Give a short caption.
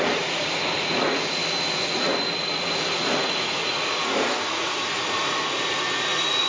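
Automatic aluminum cutting saw (DS A450) running and cutting through a hollow aluminum tube: a loud, steady machine noise with a high-pitched whine.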